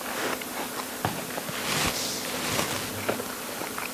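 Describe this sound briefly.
A person eating a crisp raw apple: quiet crunchy chewing.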